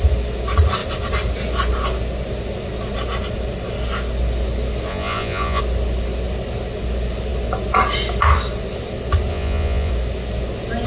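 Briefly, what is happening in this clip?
Kitchen knife cutting raw fish fillet into bite-size cubes on a bamboo cutting board: soft, scattered slicing and scraping with light taps of the blade on the wood.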